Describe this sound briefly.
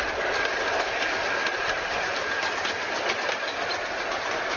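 A 15-inch gauge live-steam train running along the track: steady rolling noise and rail clatter, with a thin, steady high whine through much of it.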